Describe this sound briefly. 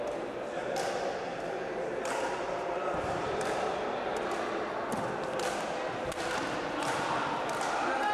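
Babble of many voices in a large indoor sports hall, with frequent sharp clicks of badminton rackets striking shuttlecocks and a few low thuds.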